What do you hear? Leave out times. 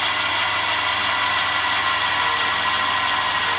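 Dynamic balancing machine spinning a Ducati M900 flywheel to measure its imbalance: a steady mechanical whir whose tones slowly fall in pitch while it gradually grows a little quieter.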